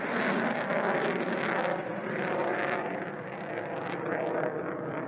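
F-22 Raptor's twin Pratt & Whitney F119 turbofan engines heard in flight: a steady jet engine noise that swells and eases slightly as the fighter manoeuvres.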